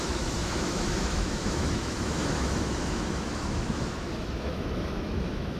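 Wind buffeting the microphone with a loud low rumble, over the steady rush of sea surf; the hiss eases slightly about three and a half seconds in.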